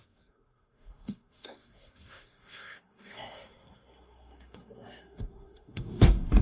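Irregular rubbing and rustling against cloth seat upholstery, with a louder muffled bump-and-rub burst near the end.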